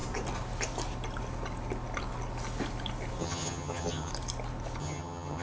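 Close-miked sounds of people eating soft ice cream cake: faint chewing and mouth sounds with scattered light clicks of metal forks, and a brief louder noise at the very start.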